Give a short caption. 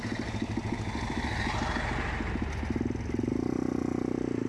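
Pit bike's small single-cylinder four-stroke engine running under way.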